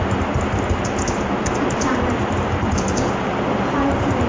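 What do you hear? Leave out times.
Typing on a computer keyboard: irregular runs of key clicks.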